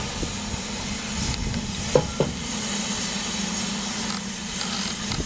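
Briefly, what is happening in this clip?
LMS Black Five steam locomotive 45305 moving slowly, with loud hissing from its open cylinder drain cocks and exhaust beats.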